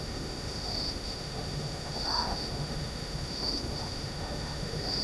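A night insect chirps, cricket-like: a quick high trill followed by a short note, repeated about every second and a half, over a steady low rumble. A brief rising-and-falling call sounds once about halfway through.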